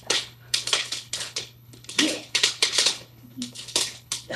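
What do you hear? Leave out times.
A small dog scrabbling at and tugging a rug across a wooden floor: a rapid, irregular run of scratchy rasps from claws and fabric.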